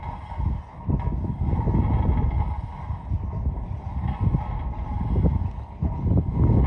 La Blanqueada Coronel Segui, Provincia de Buenos Aires, Argentina - Windmill, wind and birds
On a farm, on a very remote area of the Argentine Pampas. The windmill was turning though not working properly, that is why there is no sound of water coming out.
I thought it might be of some interest